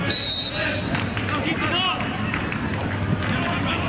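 Soccer stadium ambience of crowd and player voices, with a short, steady, high-pitched whistle blast about a third of a second in: the referee's whistle restarting play with the kickoff after a goal.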